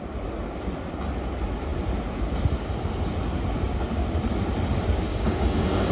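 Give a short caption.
JR Freight container train passing close by.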